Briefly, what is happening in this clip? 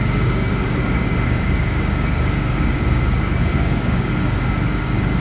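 NS Sprinter (SLT) electric multiple unit standing at the platform, its onboard equipment running with a steady hum and faint high, even whine tones over a low rumble.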